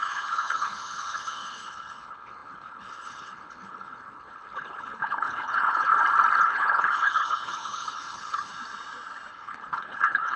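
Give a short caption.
Scuba breathing heard underwater.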